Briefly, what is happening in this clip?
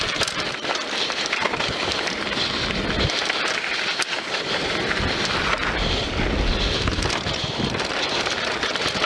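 Scott Voltage FR 730 mountain bike running fast down a dirt trail: tyres on loose dirt and stones, with the bike rattling in many small knocks over the bumps. Wind buffets the action camera's microphone in repeated low surges.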